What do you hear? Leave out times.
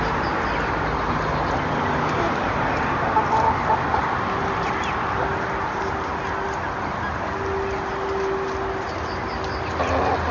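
Chickens calling.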